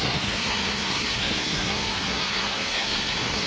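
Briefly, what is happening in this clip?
Steady rain falling.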